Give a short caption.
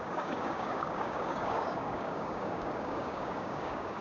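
Sea water washing over shoreline rocks: a steady rush of small waves and foam.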